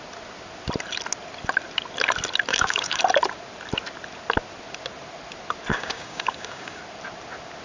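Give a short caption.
Water heard through an underwater camera.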